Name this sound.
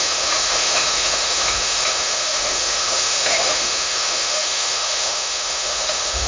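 frying food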